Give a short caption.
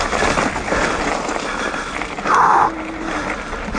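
Mountain bike rolling fast down a rocky dirt singletrack.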